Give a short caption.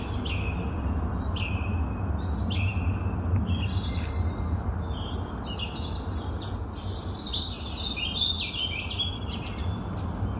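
Birdsong: many short chirps and trills, one after another throughout, over a low steady hum.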